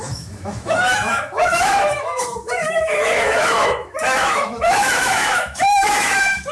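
A dog screaming and whining in a string of high, wavering cries, excited greeting of its owner after a long absence.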